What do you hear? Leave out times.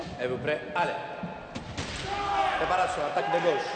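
Sabre fencers' feet stamping and thudding on the piste in a large hall.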